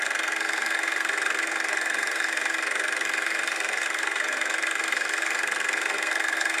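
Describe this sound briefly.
Super 8 film projector running: a steady mechanical whir with several fixed tones that carries on unchanged through the cuts in the film.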